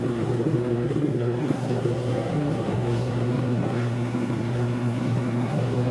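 Motor-driven oil-water separator running: a steady, even mechanical hum with a constant low tone.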